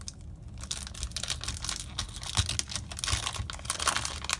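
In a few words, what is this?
foil wrapper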